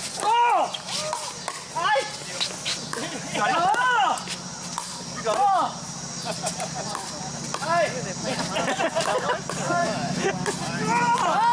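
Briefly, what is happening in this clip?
Pickleball rally: paddles striking a hard plastic ball in a long string of sharp pops, sometimes two or three in quick succession.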